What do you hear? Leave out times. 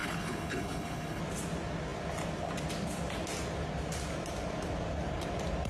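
Wire brush scrubbing across a gloss-black paint-protection-film-covered wing mirror cap, a string of scattered short scratchy clicks over a steady hum.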